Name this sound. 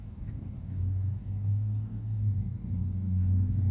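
skid steer engine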